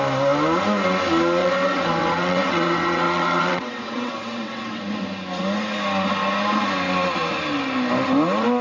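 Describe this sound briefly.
Trabant 601 rally cars' two-stroke twin-cylinder engines revving hard as the cars pass one after another. The pitch climbs through each gear and drops back at the shifts, and the sound changes abruptly from car to car several times.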